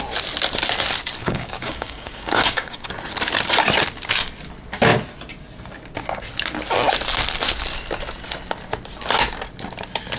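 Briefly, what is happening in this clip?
Plastic shrink-wrap being torn and crinkled off sealed boxes of baseball trading cards, with irregular taps and knocks from the cardboard boxes being handled.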